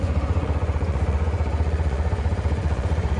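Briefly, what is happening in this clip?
Suzuki Skywave 250 scooter's single-cylinder four-stroke engine idling steadily.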